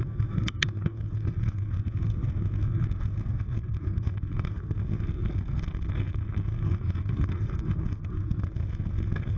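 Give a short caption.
Wind rumble and trail noise picked up by a camera riding a mountain bike on dirt singletrack.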